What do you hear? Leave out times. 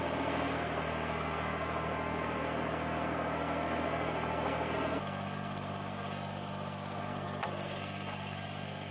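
John Deere compact tractor's engine running steadily at low speed.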